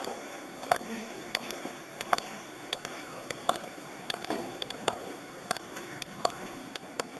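Footsteps on a stone floor inside a granite chamber, a sharp step about every two-thirds of a second.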